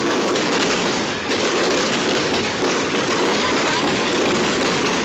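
Aerial fireworks going off in a near-continuous barrage of bangs and crackle, very loud throughout.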